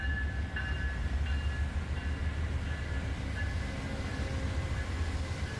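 Amtrak GE Genesis P42DC diesel locomotives pulling slowly into the station past the platform: a heavy, steady engine rumble. Over it, a high ringing tone repeats about every two-thirds of a second.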